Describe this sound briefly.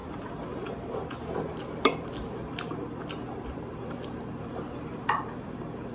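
Metal chopsticks clicking against a ceramic dinner plate while eating: a few sharp clicks.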